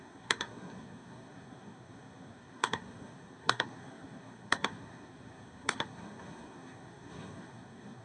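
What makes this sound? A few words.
clicking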